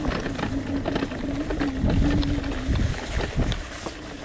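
DYU A5 folding e-bike ridden over bumpy dry grass. Its electric motor gives a steady whine that stops about three seconds in, over a low rumble of wind and tyres. Sharp rattles and knocks from the bike come all the way through.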